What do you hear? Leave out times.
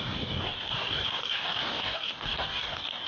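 Shallow river water rushing and splashing around wading legs, with scattered small splashes.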